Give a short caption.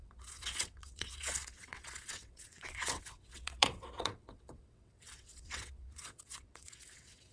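Sticky glitter slime being pulled, stretched and squished by hand, making wet crackling and tearing sounds with small pops.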